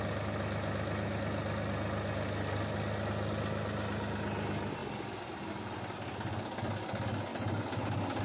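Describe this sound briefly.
Tractor diesel engine running steadily, driving a hydraulic pole-erection attachment.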